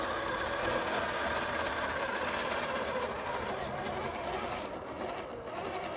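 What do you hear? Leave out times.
Redcat Gen8 RC crawler's 20-turn Axial brushed electric motor and geartrain whining steadily under load as the truck crawls up a steep ramp.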